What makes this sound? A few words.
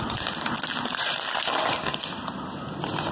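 card pack wrapper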